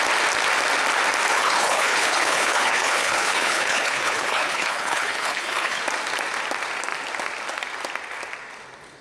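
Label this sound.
audience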